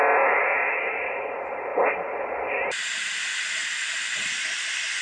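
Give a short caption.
HF amateur radio transceiver's receiver hiss and static as its tuning knob is turned across the band.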